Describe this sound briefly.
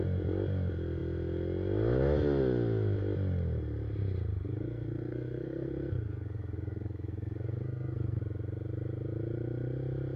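Yamaha R15 single-cylinder motorcycle engine with an Akrapovic exhaust, heard from the rider's seat.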